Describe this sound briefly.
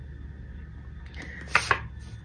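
A paper note or card being handled.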